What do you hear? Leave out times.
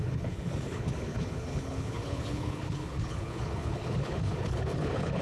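Circumvesuviana electric commuter train rolling past on the track: a steady rumble with a whine that rises steadily in pitch as it gathers speed, and wheels clicking over the rails.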